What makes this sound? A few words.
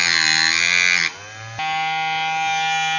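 rotary tool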